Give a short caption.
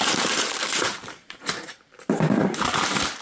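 Kraft-paper bag being peeled open and handled: paper crinkling and crackling with some tearing.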